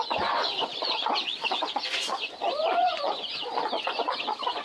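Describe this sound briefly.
A flock of chickens clucking and calling without a break, many birds' calls overlapping.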